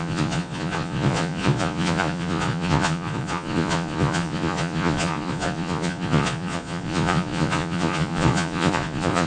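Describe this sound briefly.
Motorised treadmill running with a steady low hum, under quick, continuous tapping of a labrador's paws and claws on the moving belt.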